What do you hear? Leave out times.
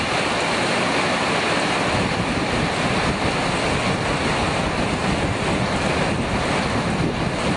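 Heavy rain falling steadily on forest foliage and a wet wooden boardwalk, a dense even hiss.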